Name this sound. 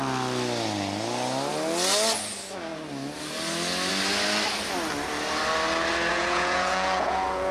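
race car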